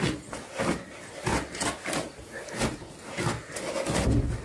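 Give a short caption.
Bread dough being kneaded by hand in a large metal basin: irregular soft thumps, squishes and knocks as the dough is pressed and folded.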